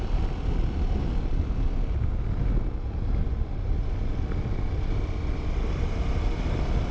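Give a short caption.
KTM 1290 Super Adventure S's V-twin engine running at road speed under the rush of riding wind.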